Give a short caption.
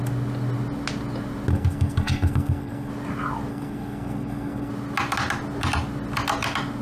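Typing on a compact mechanical keyboard with linear red switches.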